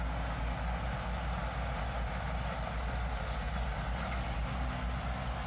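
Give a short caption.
Diesel engines of hydraulic excavators running steadily.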